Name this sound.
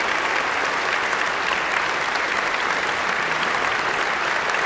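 audience applause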